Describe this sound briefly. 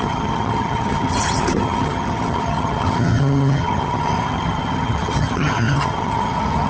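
Box and packaging being handled: scattered knocks, taps and rustles.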